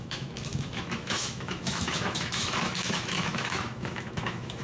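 A small dog's toenails clicking and tapping on a hard laminate floor as it hops and turns about, a quick irregular run of clicks that is busiest a little past halfway.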